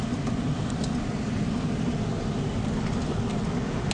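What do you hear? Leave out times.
Four-wheel-drive vehicle driving along a dirt track, heard from inside the cab: the engine and tyres make a steady low rumble.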